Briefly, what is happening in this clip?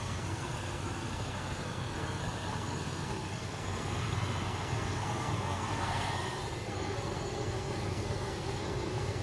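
Steady airport apron noise.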